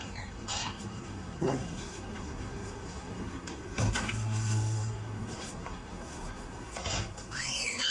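A door being opened and closed: several sharp knocks and short squeaks, with a brief low hum about four seconds in.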